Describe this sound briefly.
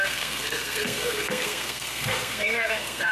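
Diced bell peppers sizzling in a nonstick frying pan while they are stirred with a slotted spatula, with irregular clicks and scrapes of the spatula against the pan.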